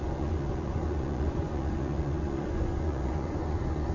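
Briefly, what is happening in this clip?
Jet airliner cabin noise during the climb after takeoff: a steady engine drone and rushing air with a constant hum, heard from inside the cabin.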